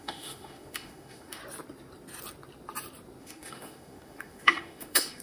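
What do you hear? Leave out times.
Close-miked mouth sounds of a person eating a soft fried egg.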